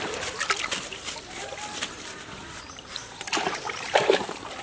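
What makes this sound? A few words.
water splashing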